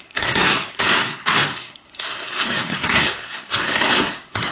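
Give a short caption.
Wooden rolling pin pounding and crushing dry bread slices on a wooden board.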